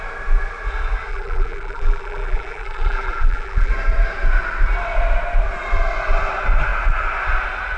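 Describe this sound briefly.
Footsteps running up a concrete stairwell, heard as dull, irregular low thumps through a jostling body-worn camera, over a steady mid-pitched background noise.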